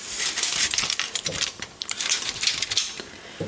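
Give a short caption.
Hands handling sauced pasta and meatballs on a sheet of aluminium foil.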